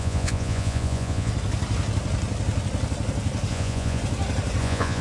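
Fishing boat's engine idling steadily, a fast, even low throb, with a single sharp click about half a second in.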